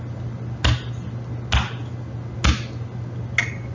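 Finger snapping: four crisp snaps at an even pace, about one a second.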